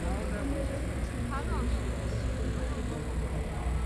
Jinan Rd., Zhongzheng Dist. - speech
Occupy Taiwan Legislature, Walking through the site in protest, Traffic Sound, People and students occupied the Legislature
Binaural recordings